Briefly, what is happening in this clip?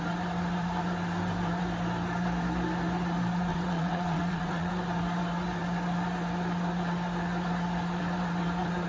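Countertop blender motor running steadily, blending soaked Irish moss (sea moss) with water into a smooth pudding-like gel. The hum stays even, with no pinpoint crackle of pieces breaking up, which is the sign that the moss is fully blended.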